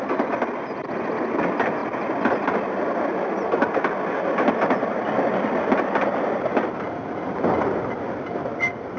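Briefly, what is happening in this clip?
Steam tram train rolling along the track.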